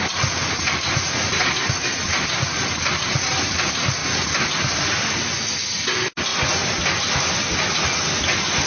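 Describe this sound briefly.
Rebar mesh welding machine running: a steady hiss with a dense, rapid clatter from its row of pneumatic welding heads.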